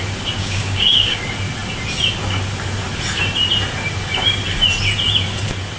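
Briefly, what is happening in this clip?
Ambient birdsong.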